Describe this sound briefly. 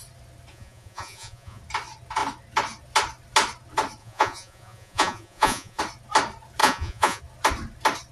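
Kitchen knife chopping cabbage on a wooden cutting board.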